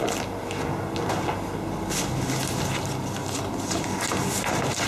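Sheets of paper and a plastic document sleeve being handled and leafed through on a table: faint scattered rustles and light taps, with one sharper click about four and a half seconds in.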